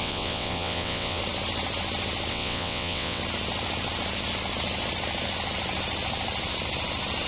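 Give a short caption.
Vertical band sawmill running steadily as its blade rips lengthwise through a large wadang log.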